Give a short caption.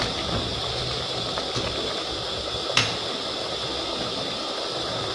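Pot of pork and bamboo-shoot stew simmering on a gas burner, a steady hiss, with a few sharp knocks of the ladle against the pot.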